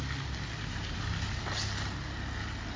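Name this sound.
car engine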